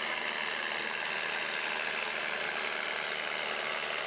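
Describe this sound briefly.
Massey Ferguson 8480 tractor's straight-piped six-cylinder diesel running hard under load while pulling a six-furrow mounted plough, a loud steady drone whose pitch drifts slowly.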